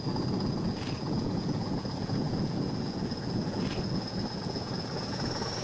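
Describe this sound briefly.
Heritage diesel locomotive hauling a passenger train past at close range, its engine running under power. A high whine climbs steadily in pitch as the train goes by, and a few regular clicks of wheels over rail joints come in the first part. The sound grows louder as it passes.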